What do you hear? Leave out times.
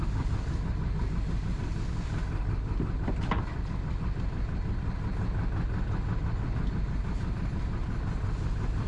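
A fishing boat's inboard engine running steadily while under way, a dense even low rumble.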